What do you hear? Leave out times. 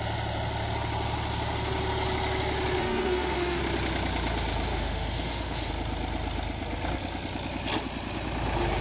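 Fiat 480 tractor's three-cylinder diesel engine running steadily as its front blade pushes soil.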